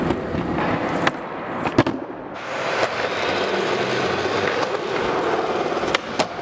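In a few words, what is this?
skateboard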